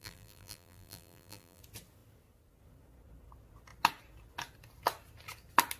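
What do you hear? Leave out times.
Slime being kneaded and stretched by hand, giving irregular sticky clicks and pops.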